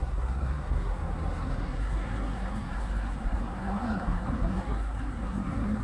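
Car engine idling in a stationary car, heard from inside the cabin as a steady low rumble, with traffic passing in the next lane.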